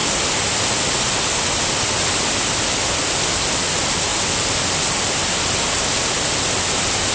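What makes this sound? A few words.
rain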